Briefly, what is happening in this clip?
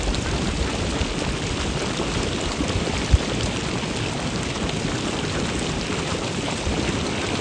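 Steady open-air hiss with no clear single source.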